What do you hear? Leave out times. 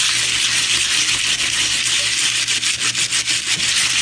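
A wire dish scourer is scrubbed rapidly back and forth over an embossed copper sheet coated in dried black spray paint, rubbing the paint off the raised parts.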